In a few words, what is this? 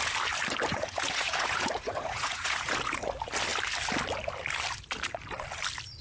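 footsteps in water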